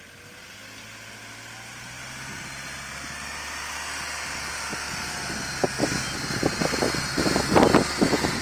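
Iveco Daily 4x4 truck's diesel engine running at low revs as it crawls close by, growing steadily louder. From about two-thirds of the way in, loud irregular crackling and crunching from the tyres on dry dirt and grass takes over.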